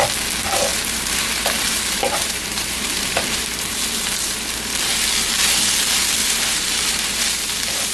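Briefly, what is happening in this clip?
Veggie chicken patties, spinach and red onion sizzling in a frying pan, with a spatula stirring and clicking against the pan now and then.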